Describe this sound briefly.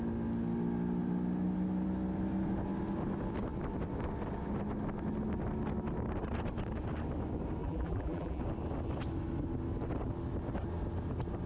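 A bass boat's outboard motor comes in suddenly.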